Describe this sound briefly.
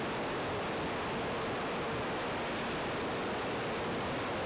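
Motor of a radio-controlled Tiger Moth model, recorded from a small camera mounted on the plane. It is a loud, overloaded wash of motor and rushing-air noise, with a faint motor pitch that slowly rises and falls.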